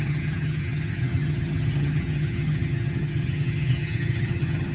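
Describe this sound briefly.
Diesel engine of a GE U20C locomotive running as it pulls a freight train toward and past, a steady low drone that grows louder as it nears.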